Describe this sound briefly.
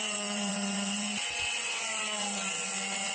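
Angle grinder cutting teeth into a steel blade, its whine sliding down in pitch as the disc bites.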